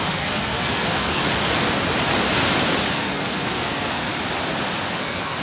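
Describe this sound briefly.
Surf breaking and washing over shoreline rocks.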